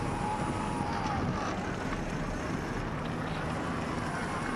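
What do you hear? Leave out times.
Bicycle riding on pavement: a steady rush of tyre and road noise with wind on the microphone. A faint thin whine comes and goes.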